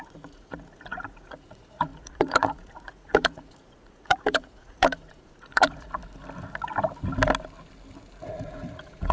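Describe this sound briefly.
Underwater sound through a camera housing on a speargun: irregular sharp clicks and knocks over a low water hiss.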